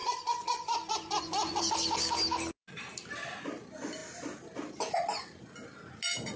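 A baby laughing in a long run of quick, rhythmic giggles, about five a second, that cuts off abruptly about two and a half seconds in. Fainter scattered sounds follow.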